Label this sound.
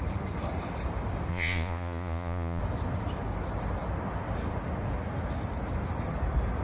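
insect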